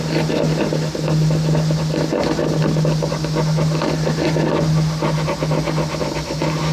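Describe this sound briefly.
Caulking wheel rolled along a seam between wooden hull planks, pressing twisted cotton caulking into it: a quiet scratchy rubbing in many short, irregular strokes, over a steady low hum.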